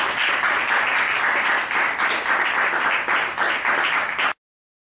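Audience applauding, many hands clapping in a dense, steady patter. It cuts off abruptly about four and a half seconds in.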